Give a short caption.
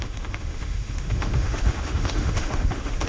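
Mountain bike riding downhill over a rocky, leaf-strewn singletrack: wind buffeting the microphone and tyres crunching over stones and dry leaves, with many quick rattling clicks from the bike over the bumps.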